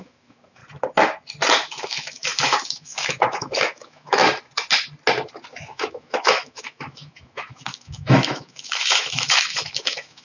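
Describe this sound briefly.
Trading-card packs and their cardboard box being handled and opened by hand: foil wrappers crinkling and tearing, with light taps and knocks.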